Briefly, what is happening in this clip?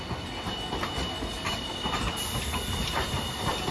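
Hiroden Green Mover LEX low-floor tram rolling slowly into the platform at close range: a low running rumble with irregular clicks of the wheels over rail joints and points, and a thin steady high whine.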